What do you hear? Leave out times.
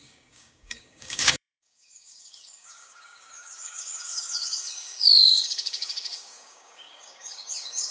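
Small birds chirping and trilling in a continuous chorus of rapid high notes.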